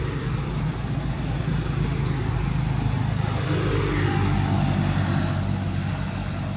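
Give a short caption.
Motor vehicle engine noise.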